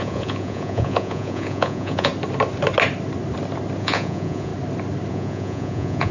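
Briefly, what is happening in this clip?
A bubble-gun toy and its packaging being handled by hand: scattered light clicks and taps.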